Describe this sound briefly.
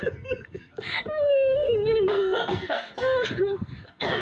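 A baby shouting in short, loud, wavering bursts.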